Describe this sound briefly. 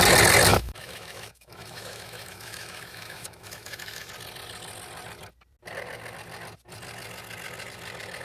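Scroll saw running with a No. 3 blade at slowed speed, cutting a thin 3/16-inch sheet of balsa: a steady, fast reciprocating clatter.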